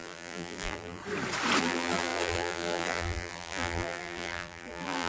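Seawater washing and splashing, rising and falling once about two seconds in, with a few light clicks around it.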